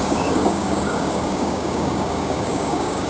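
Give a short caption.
Class 315 electric multiple unit running past along the platform.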